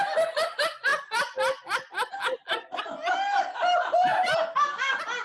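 Several women laughing together in quick rhythmic 'ha ha' bursts, about four to five a second, with longer drawn-out laughs in the second half: deliberate laughter-yoga laughter, heard through a video-call mix.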